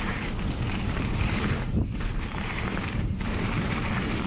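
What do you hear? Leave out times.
Mountain bike riding fast down a gravel singletrack.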